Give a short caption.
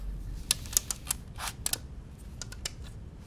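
A scattered run of light clicks and taps, about a dozen, as a rubber band is stretched and fitted around a metal paint tin, over a low steady room hum.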